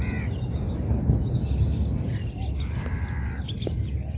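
Outdoor beach ambience: a steady low rumble of background noise with a few short bird chirps, one clear chirp just after the start, and a faint steady high-pitched tone.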